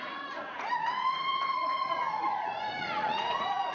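Several people whooping and cheering with long, high-pitched calls that rise and fall, overlapping, louder from about a second in.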